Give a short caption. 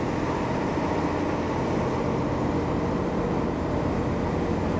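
Heavy truck driving steadily on the road: a continuous low engine drone under road and wind noise, picked up outside the cab.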